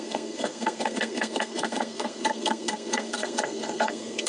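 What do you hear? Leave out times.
Knife blade scoring through a whole scaled fish on a wooden cutting board.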